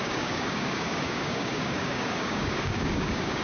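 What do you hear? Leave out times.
Steady rush of water flowing and churning past rocks, an even noise with no distinct strokes.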